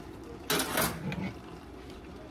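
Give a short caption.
Metal tongs clinking and scraping against a cast-iron skillet as food is turned and stirred, in irregular clusters of sharp clicks.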